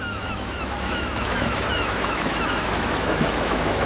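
A flock of gulls calling, many short downward-sliding cries overlapping and growing denser and louder, over a steady low rumble.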